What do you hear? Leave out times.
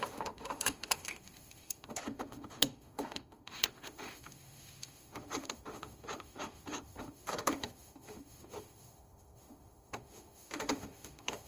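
Ratchet clicking in repeated strokes.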